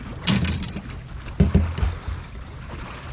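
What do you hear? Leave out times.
Lake water lapping against a boat hull, with a low rumble and irregular knocks now and then.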